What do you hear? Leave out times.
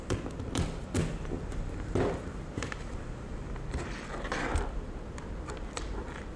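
A three-pin mains plug pushed into a power strip and cables handled on a table: a few sharp clicks and knocks.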